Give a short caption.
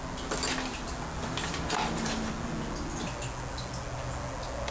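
Electric drill boring through a panel. Its motor whine drops in pitch as the bit bites.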